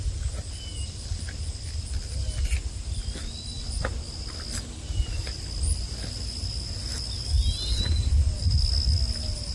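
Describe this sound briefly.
Insects droning steadily in a high, even tone.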